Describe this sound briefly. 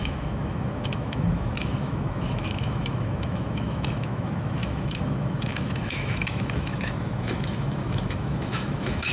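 Hands handling hard plastic model-kit parts: light rubbing, scraping and scattered clicks of plastic against plastic and fingers.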